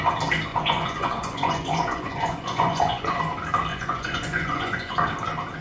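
Shaken cocktail trickling from a shaker tin through a bar strainer into a glass mug: a faint, uneven dripping pour.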